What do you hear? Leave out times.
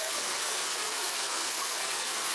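Fountain jets spraying and splashing back into the basin: a steady rush of falling water.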